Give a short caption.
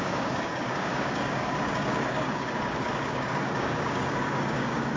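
Diesel semi-truck engine idling steadily.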